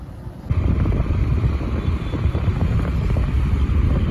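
Motorcycle riding along, its engine mixed with rough wind noise on the phone's microphone; the noise jumps much louder about half a second in as the bike picks up speed.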